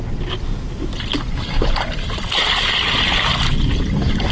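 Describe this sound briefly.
Knife sawing and cutting through blacktip shark skin and flesh on a plastic kayak deck.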